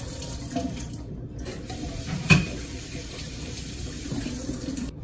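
Kitchen faucet running into a stainless steel sink while a plate is rinsed under the stream. The flow breaks off briefly about a second in, a single sharp clack just under two and a half seconds in is the loudest moment, and the water shuts off shortly before the end.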